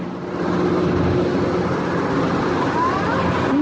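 Amusement ride machinery running with a steady low hum, getting louder about half a second in as the ride starts moving again.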